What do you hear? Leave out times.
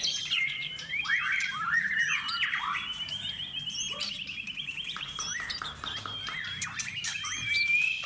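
Several white-rumped shamas singing at once: a dense, unbroken overlap of fast chirps, whistles and gliding notes.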